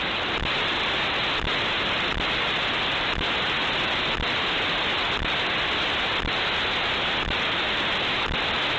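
Passenger coaches and a trailing diesel locomotive passing close by, heard as a loud, steady rushing noise with a faint click about once a second.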